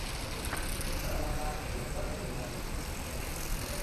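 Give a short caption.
A bicycle rolling past close by, faint, over a low steady background rumble of a quiet street.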